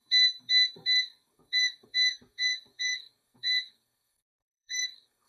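Cosori air fryer's touch control panel beeping once for each button press as the cooking time is stepped down. About nine short, high beeps come roughly half a second apart, the last after a gap of over a second, with faint finger taps on the panel.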